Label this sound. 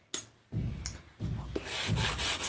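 eraser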